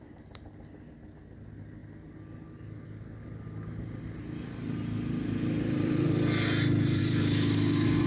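A motor engine running, growing steadily louder over about six seconds as it comes closer, then holding loud and steady.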